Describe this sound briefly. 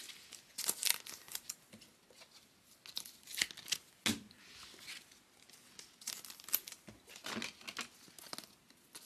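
Trading card pack wrappers being torn open and crinkled, with cards rustling and sliding against each other as they are handled, in short irregular bursts.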